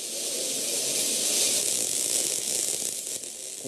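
A steady hiss, strongest in the high range, swelling slightly through the middle and easing toward the end.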